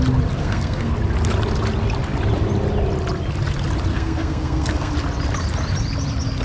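Steady low rumble of a bass boat sitting on the water, with light water sounds and scattered faint clicks.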